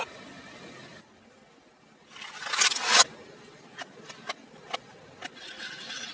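Car tyre rolling onto stacked clear plastic cups, a rising crackle that stops abruptly about three seconds in. Then several sharp clicks as a wooden hammer knocks against a hollow plastic toy dog.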